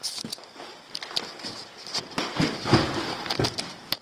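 Irregular footsteps and crunching on a debris-strewn floor, a scatter of uneven clicks and knocks over a steady high hiss.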